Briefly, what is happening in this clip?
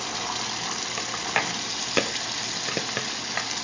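Yogurt-and-tomato masala sizzling steadily in a pan as cut eggplant pieces are tipped in from a bowl.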